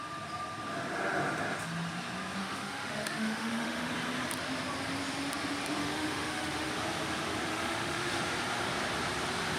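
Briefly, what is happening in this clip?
Alstom NS-93 rubber-tyred metro train accelerating from a standstill, heard from the driver's cab.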